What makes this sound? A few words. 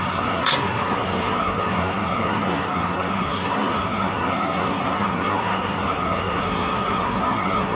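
hum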